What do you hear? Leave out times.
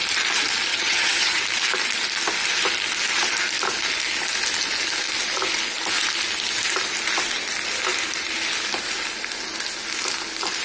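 Sago pearls and sugar sizzling in a ghee-coated non-stick pan while a spatula stirs them, with scattered light scrapes and taps of the spatula against the pan. The sugar is starting to melt into the pearls.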